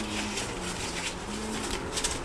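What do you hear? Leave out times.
Rubber-coated work gloves rustling and rubbing as they are pulled onto the hands.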